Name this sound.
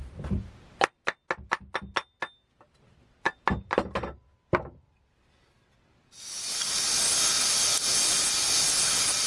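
bandsaw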